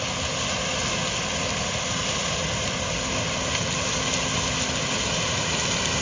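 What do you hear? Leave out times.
John Deere 9500 combine harvester running as it harvests standing corn, a steady machine drone with a constant hum.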